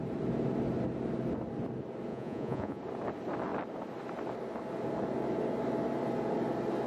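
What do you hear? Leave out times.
Passenger shuttle boat's engine running steadily under way, a loud drone with a constant hum, with wind buffeting the microphone.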